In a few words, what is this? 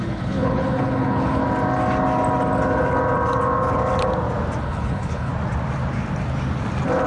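train horn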